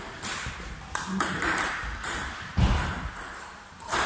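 Table tennis ball clicks: about half a dozen sharp pocks at irregular intervals as a celluloid ball bounces on the table and is struck by a bat, with one duller thump near the middle.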